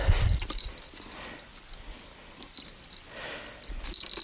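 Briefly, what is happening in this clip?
Small bell on a winter ice-fishing tip-up jingling with a thin, high, wavering ring as the rig is handled and set over the ice hole, with glove and clothing rustles and light knocks of handling.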